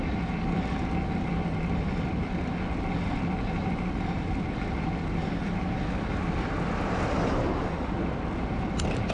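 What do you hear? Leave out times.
Steady wind and road noise on a GoPro's microphone while riding a road bike.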